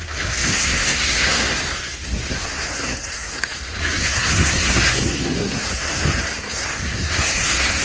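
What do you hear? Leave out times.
Skis scraping over packed snow in a run of turns.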